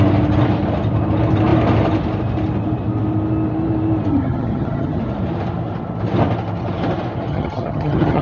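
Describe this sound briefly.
Alexander Dennis double-decker bus running on the road, its engine tone climbing and falling with speed and dropping sharply a couple of times, over knocks and rattles.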